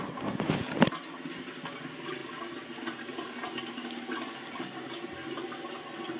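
1927 Kohler Dorking toilet flushing: water rushing until a sharp clunk about a second in, then the tank refilling with a steady hiss and faint steady tones.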